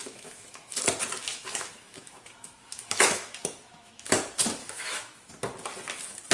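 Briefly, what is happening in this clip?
Cardboard box rustling while skincare bottles and packages knock and clatter against each other and the box as they are handled inside it: a series of separate rustles and knocks.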